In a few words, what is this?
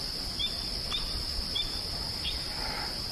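bird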